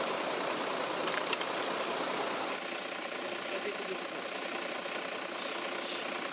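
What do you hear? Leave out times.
Steady drone of idling fire-engine diesel engines, with voices in the background.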